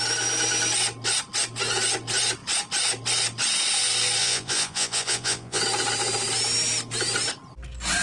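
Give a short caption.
Ryobi cordless drill with a spade bit boring slowly through the plastic wall of an ice chest. It runs in starts and stops, and its motor whines up to speed with each trigger pull.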